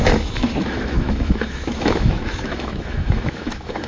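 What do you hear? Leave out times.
Mountain bike riding over a rocky trail: a steady low rumble of wind on the microphone, with irregular clicks and rattles as the tyres and frame hit rocks.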